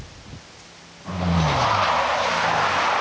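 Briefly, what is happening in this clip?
BMW 3 Series rally car sliding through a corner on wet tarmac.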